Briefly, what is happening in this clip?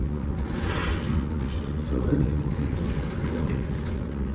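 Plastic draw balls being handled in a glass bowl and twisted open: a few short clicks and rustles over a steady low room hum.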